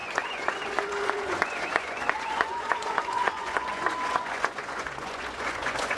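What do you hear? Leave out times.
A large crowd applauding, dense steady clapping with long whistles and calls over it, an enthusiastic welcome.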